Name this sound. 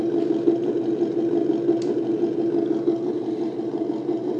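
RC truck sound module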